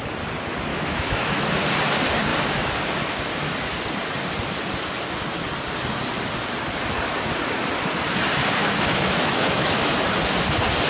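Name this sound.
ocean surf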